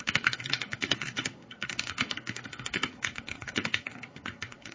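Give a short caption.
Continuous typing on a Drop Carina 60% mechanical keyboard fitted with Gateron Cap Milky Yellow linear switches: a dense run of keystroke clacks.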